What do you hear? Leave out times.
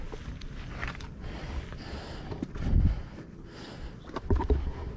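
A hiker breathing hard on a steep trail climb, with footsteps.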